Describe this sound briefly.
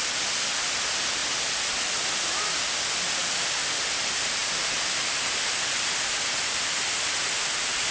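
Steady, even rush of a waterfall, a hiss that holds at one level throughout.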